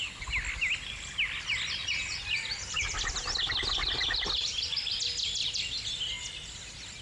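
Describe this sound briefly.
A dense chorus of many small birds chirping, with rapid high chirps overlapping throughout.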